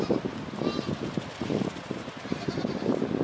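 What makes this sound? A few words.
goat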